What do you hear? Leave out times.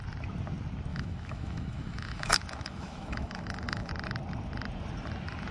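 Bicycle ridden over a brick-paved cycle path, heard from a camera on the bike.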